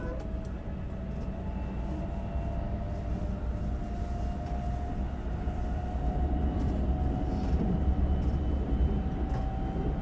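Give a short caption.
Keikyu 2100-series electric train running at speed, heard from inside the car: steady rumble of wheels on rails.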